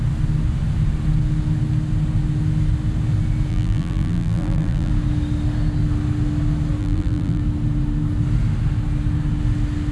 soundmap: köln/ nrw
toreinfahrt, grosses rohr zu einer lüftungsanlage dazu im hintergrund staubsaugergeräusche, nachmittags
project: social ambiences/ listen to the people - in & outdoor nearfield recordings
bruesselerstrasse, einfahrt, June 2008